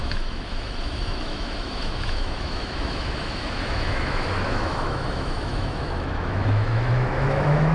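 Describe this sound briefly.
Street sound while riding a bicycle.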